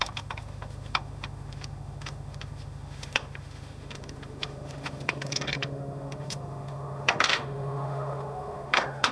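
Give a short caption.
Ratchet clicking and a spark plug socket and extension knocking against metal as spark plugs are loosened and drawn out of the plug tubes of a Honda B16A2 engine: irregular sharp clicks and taps throughout, over a steady low hum.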